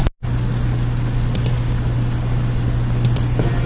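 A few sharp clicks of a computer mouse, in pairs spaced about a second and a half apart, over a steady low electrical hum. All sound cuts out briefly near the start.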